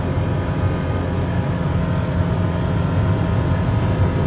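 Engine and drivetrain of an open side-by-side off-road vehicle running at a steady cruising speed, heard from the seat as a low, even drone with road and wind noise.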